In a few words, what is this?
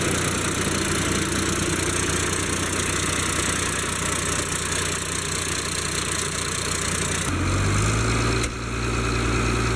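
tractor engine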